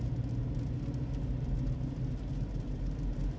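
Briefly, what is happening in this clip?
Steady low road rumble inside a car's cabin, driving on a rain-soaked road.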